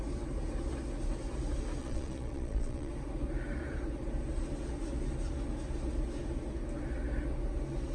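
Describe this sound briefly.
Steady low background rumble.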